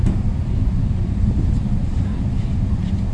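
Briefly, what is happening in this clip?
Kitchen knife cutting through a raw squash and striking the cutting board: scattered sharp knocks.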